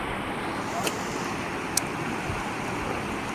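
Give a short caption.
Shallow mountain river rapids rushing steadily over rocks.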